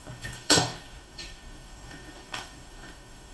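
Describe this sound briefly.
Eating noises at a table: scattered short clicks and light taps as chicken satay is pulled off wooden skewers and chewed.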